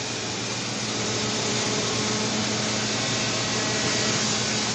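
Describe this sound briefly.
Woodmaster five-axis CNC router's spindle milling a wooden chair-seat blank: a loud, steady hiss of cutting with a steady low hum under it.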